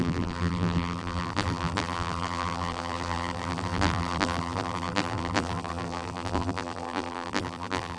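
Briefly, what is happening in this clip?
CrossCountry diesel multiple unit passing close and pulling away: wheels clicking over rail joints with a squeal from the wheels and rails, and the engine rumbling.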